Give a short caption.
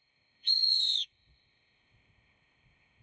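Sheepdog handler's whistle commands to a working dog.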